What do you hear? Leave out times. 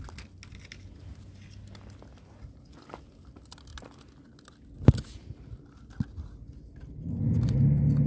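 Two puppies playing with a long dry reed stalk: scattered crackles, rustles and clicks as the reed is bitten, dragged and knocked on stony ground.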